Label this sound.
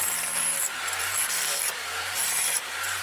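hand tool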